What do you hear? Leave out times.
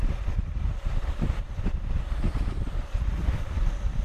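Wind rushing over the microphone while riding a BMW R1100GS motorcycle, with the bike's boxer-twin engine running underneath.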